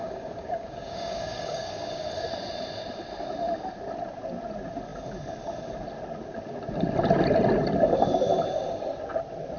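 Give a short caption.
Scuba breathing through a regulator, heard underwater.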